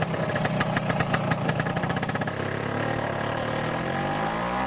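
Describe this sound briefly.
Vespa PX scooter's two-stroke single-cylinder engine running on the move.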